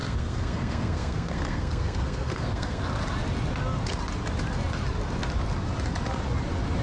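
Skatepark ambience: a steady rumble under background voices, with scattered sharp clacks and knocks of skateboards on the ramps and deck.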